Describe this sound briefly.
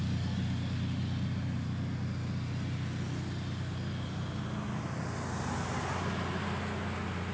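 Heavy truck-and-trailer units' diesel engines pulling uphill. A steady low engine drone from a truck climbing away fades slightly.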